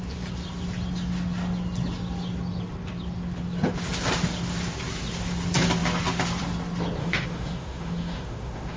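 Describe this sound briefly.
Plastic masking film rustling and crinkling in irregular bursts as it is handled and taped down, over a steady low hum.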